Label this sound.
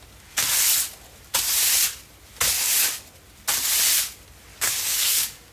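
broom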